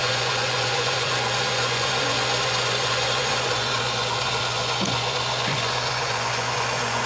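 Small electric motor of an egg-decorating spinner running with a steady hum as the egg turns. Two light clicks about four and a half and five and a half seconds in.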